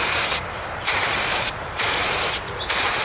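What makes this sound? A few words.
spray can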